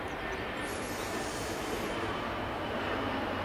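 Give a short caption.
A steady low mechanical drone.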